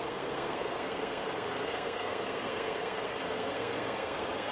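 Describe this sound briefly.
Tatra 813 8x8 trial truck's diesel engine running steadily as the truck crawls slowly over rough ground.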